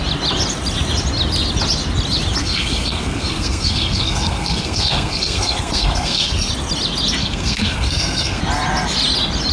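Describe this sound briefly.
Many small birds chirping continuously in the background.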